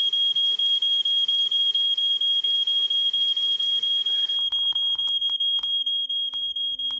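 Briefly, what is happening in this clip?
Smoke alarm sounding continuously, one shrill high tone with a fast pulse, set off by a burnt pan.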